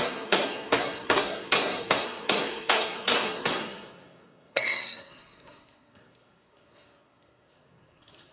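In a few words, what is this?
hammer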